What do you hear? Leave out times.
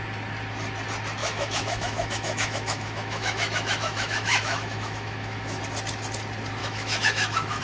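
A knife sawing through a crusty loaf of bread on a wooden cutting board: fast, repeated rasping strokes of the blade through the crust and crumb. A steady low hum runs underneath.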